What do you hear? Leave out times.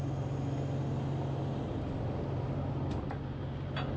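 Steady low drone of a pollock trawler's engines and machinery on the open trawl deck.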